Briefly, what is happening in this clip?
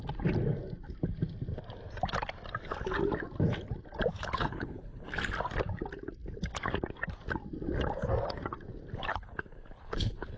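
Water sloshing and gurgling around an underwater camera, with many irregular knocks and clicks as the spearfisher moves and handles his catch.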